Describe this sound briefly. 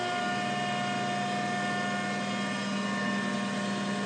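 Mattison surface grinder running, its motors giving a steady whine of several tones.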